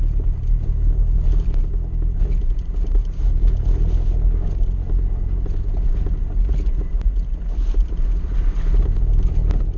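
Suzuki 4x4's engine running steadily at low speed, a continuous low rumble heard from inside the cab as it crawls over a rough stony track, with a few faint knocks.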